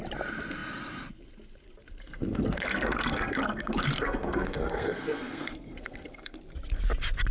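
Scuba diver breathing through a regulator underwater. A hissing inhale is followed by a loud burst of bubbling exhaust, then a second hissing inhale, with more bubbling near the end.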